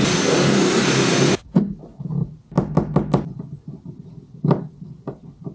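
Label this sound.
drill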